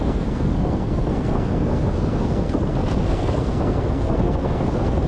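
Wind buffeting the microphone with a steady low rumble, over choppy water washing against a concrete shoreline wall.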